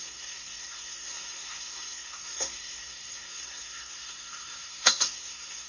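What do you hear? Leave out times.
Steady sizzle of oil frying in a pan on the stove. A few sharp knocks break through it.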